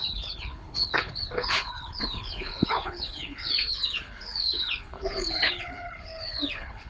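Birds peeping rapidly, many short high calls overlapping, each sliding down in pitch, several a second, with a few faint clicks among them.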